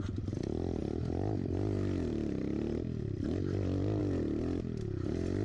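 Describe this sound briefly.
Kawasaki pit bike's small four-stroke single-cylinder engine, ridden on a dirt track, revving up and easing off again and again as the rider goes round the turns.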